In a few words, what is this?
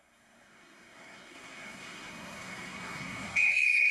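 tractor engine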